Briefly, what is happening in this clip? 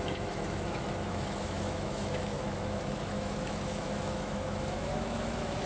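Conveyor-floor dump trailer unloading: the conveyor drive running steadily with a continuous mechanical clatter, soil pouring off the rear end, and the truck's engine running under it.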